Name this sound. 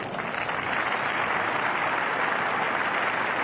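crowd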